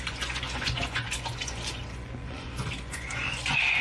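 Bathroom sink faucet running, water splashing over hands being washed in the stream, louder near the end.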